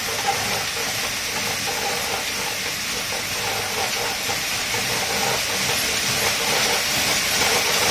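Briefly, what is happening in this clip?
A dog running on a treadmill (carpet mill): the belt and rollers run with a steady mechanical rumble and rattle under its paws, mixed with hissing panting.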